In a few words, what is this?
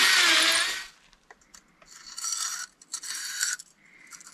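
cordless drill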